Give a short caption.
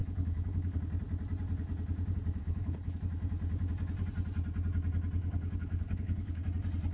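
Side-by-side UTV engine idling steadily, heard from the driver's seat, with an even low pulsing hum.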